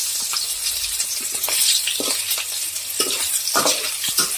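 Green chillies, bay leaf, dried red chilli and cumin sizzling in hot oil in a kadai, the tempering for khichuri. A metal spoon scrapes and clicks against the pan now and then as the spices are stirred.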